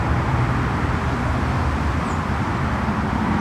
berlin wall of sound, former deathstrip, mauerweg at harbour britz-ost, 07.09.2009
Germany